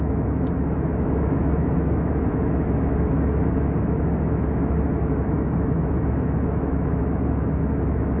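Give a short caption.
Jet airliner cabin noise in flight: a steady, deep rush of engine and airflow noise from a window seat, even throughout.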